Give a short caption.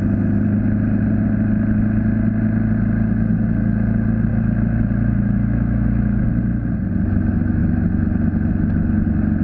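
On-board sound of a BMW G 650 GS single-cylinder motorcycle cruising at steady speed, its engine running evenly under wind and road noise.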